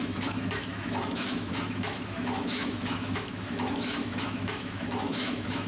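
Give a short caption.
Automatic cable strip-cut-crimp-tin machine running through its cycle.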